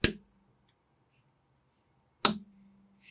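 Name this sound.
Lego bricks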